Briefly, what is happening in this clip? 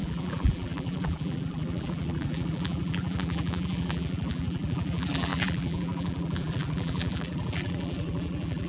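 Wood campfire crackling.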